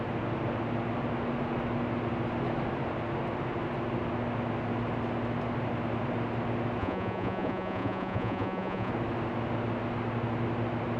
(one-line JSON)
{"title": "Wilsons Ct, Belfast, UK - The Entries", "date": "2020-03-27 14:40:00", "description": "A hidden gem between buildings and stores, having local bars and pubs that will have your locals or tourist wondering about trying to figure out where they may be within the city. Or just a casual shortcut between streets, to get to one place just a little quicker. This has been overtaken by the noise of generators and there is no longer any drunken chatter in these passages.", "latitude": "54.60", "longitude": "-5.93", "altitude": "7", "timezone": "Europe/London"}